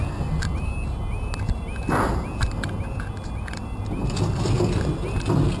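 UK level crossing audible warning alarm (yodel-type) sounding while the red lights flash: a short warbling tone repeating a little over twice a second. A low rumble of traffic sits beneath it, with a brief rush of noise about two seconds in.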